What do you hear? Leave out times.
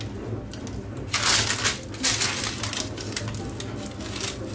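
Crisp crust of a freshly baked sesame-topped loaf crackling and crunching as it is torn apart by hand.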